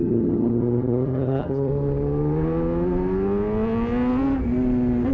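Kawasaki ZX-10R's inline-four engine accelerating under throttle, its pitch climbing steadily for about four and a half seconds and then levelling off.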